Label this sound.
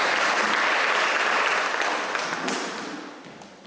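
audience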